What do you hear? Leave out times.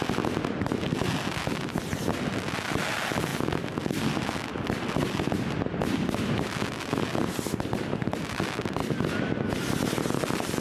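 Many fireworks going off at once: rockets and aerial shells bursting in a dense, unbroken stream of pops and crackling.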